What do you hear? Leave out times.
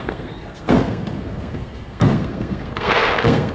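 Aerial fireworks bursting.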